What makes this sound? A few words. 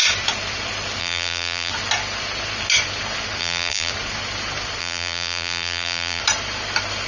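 taps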